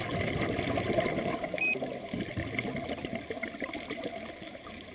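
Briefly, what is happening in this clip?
Scuba diver breathing through a regulator underwater.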